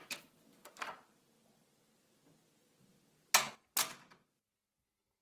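Soft kissing and rustling sounds, then two sharp clunks about half a second apart, like a door being worked.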